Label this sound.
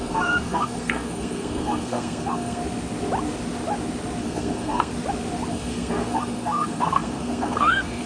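guinea pig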